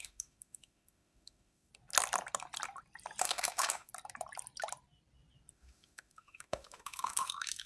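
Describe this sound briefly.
Thick coconut-milk batter pouring and splashing through a wire mesh strainer into a plastic bowl.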